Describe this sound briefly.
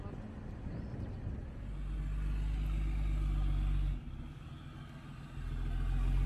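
4x4 engine drone while driving along a rough dirt track.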